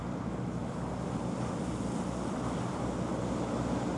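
Steady wind on the microphone over the wash of the sea, with a low steady engine drone from the fishing boat underneath.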